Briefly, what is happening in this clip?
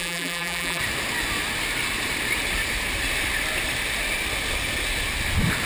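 Water rushing down a plastic water slide around a rider sliding through its curves: a steady rushing hiss.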